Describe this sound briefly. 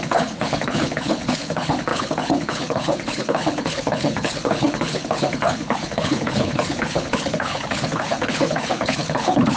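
Oncilla quadruped robot trotting on a mat: a rapid, continuous clatter of its feet and leg joints.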